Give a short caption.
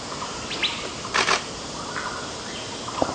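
Forest birds chirping and calling over a steady high insect drone. Two pairs of sharp, very high notes stand out, and a couple of short held notes sit lower down.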